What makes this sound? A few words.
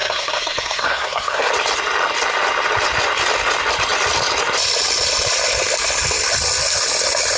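toilet cistern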